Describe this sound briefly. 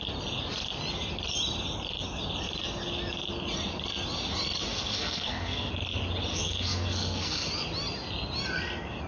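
Frogs and birds calling: a steady, high-pitched pulsing trill with scattered short bird chirps over it, and a low steady rumble underneath.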